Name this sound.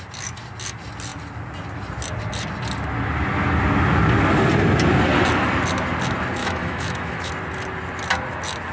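ratchet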